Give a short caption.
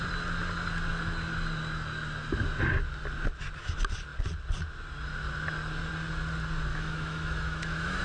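Can-Am Commander side-by-side's engine running steadily along the trail.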